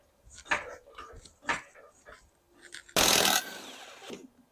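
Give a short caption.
Cordless impact wrench hammering on the wheel's lug nuts to loosen them.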